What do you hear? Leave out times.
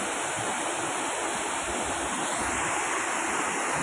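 Artificial waterfall cascading over man-made rock into a pond.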